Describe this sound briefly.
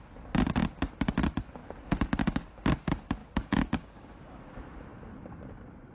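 Fireworks display going off.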